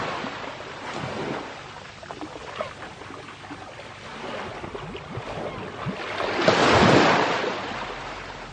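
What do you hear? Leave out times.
Small waves washing up a sandy shore and drawing back.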